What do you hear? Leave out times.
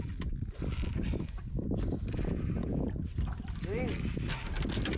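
Spinning fishing reel being cranked under heavy load while a hooked fish pulls the rod hard over, a whirring, rasping winding repeated in short spells over a steady low rumble.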